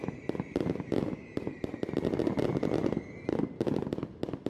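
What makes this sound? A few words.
fireworks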